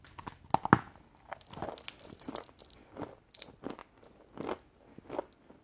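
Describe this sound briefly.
Close-miked biting and chewing of a crisp-crusted white 'velvet' dessert.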